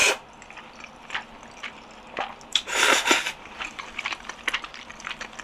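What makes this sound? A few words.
eating noodles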